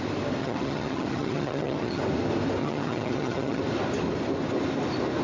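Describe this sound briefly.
Gakunan Railway electric train running, heard from inside the rear cab.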